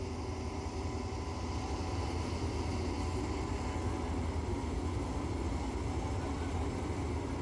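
Heavy diesel engines of Shantui DH17 crawler bulldozers running steadily as one dozer works to push the other out of deep sand: a deep, even drone with no change in revs.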